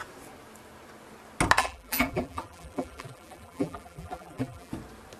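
Hard metallic clinks and knocks as a spindle motor is worked by hand into the clamp mount on a desktop CNC router's Z-axis carriage: a cluster of sharp knocks about a second in, then several lighter clicks.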